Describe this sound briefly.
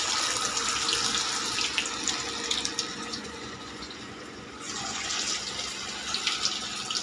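Singhara (water-chestnut) flour pakora batter sizzling and crackling in hot deep-frying oil.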